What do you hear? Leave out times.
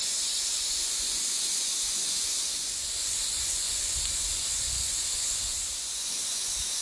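Steady high-pitched outdoor insect chorus with a fast, fine pulsing, with a low rumble now and then.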